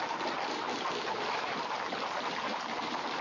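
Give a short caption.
Many Camargue horses walking close together on a paved road: a dense, continuous clatter of hooves on asphalt.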